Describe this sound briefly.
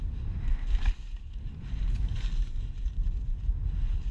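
Wind buffeting an action camera's microphone in a low, steady rumble as the rider slides down through snow.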